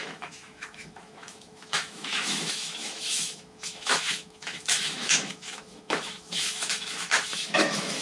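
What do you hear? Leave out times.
Handlebar tape being peeled and unwound off a road bike's drop bar by hand: irregular crackling and tearing of the tape as it comes away, with clicks and rustles of handling.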